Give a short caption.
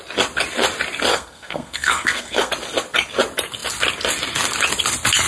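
Close-miked chewing of a mouthful of spicy kimchi bibimbap: many quick, irregular wet mouth clicks.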